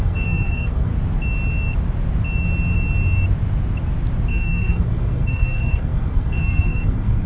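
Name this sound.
drone buzzer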